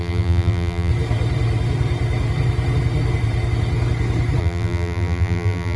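Side-by-side UTV engine running steadily at a low, even speed.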